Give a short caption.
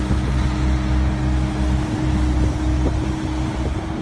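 Bobcat S450 skid-steer loader's diesel engine running steadily as its sweeper attachment brushes the road surface.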